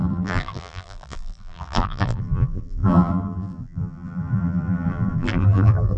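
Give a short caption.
Water sounds picked up by a GoPro underwater: muffled, uneven low rumbling and gurgling of water moving around the camera, with scattered knocks.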